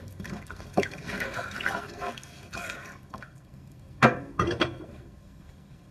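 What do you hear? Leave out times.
Wooden spoon stirring water with sliced onions and lemongrass in a large roasting pan: repeated sloshing and scraping strokes.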